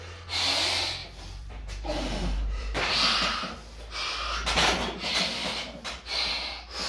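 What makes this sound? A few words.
breathing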